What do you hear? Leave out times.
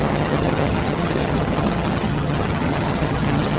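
Loud, steady rain-like rushing noise with no breaks, the masking track that subliminal recordings lay over hidden affirmations.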